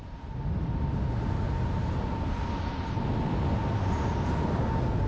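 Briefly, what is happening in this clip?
Wind rushing over the microphone under an open parachute canopy, a steady low rumble.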